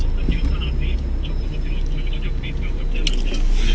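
Low, steady engine and tyre rumble heard inside the cabin of a Suzuki Swift with its 1.3-litre petrol four-cylinder, the car rolling slowly.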